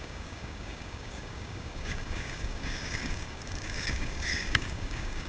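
Spinning fishing reel being cranked, its gears running with a ratcheting, mechanical sound that starts about one and a half seconds in, with a sharp click near the end. Wind rumbles on the microphone underneath.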